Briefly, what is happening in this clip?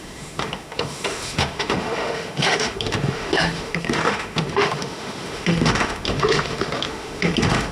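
Hand pump on an oil drum being worked.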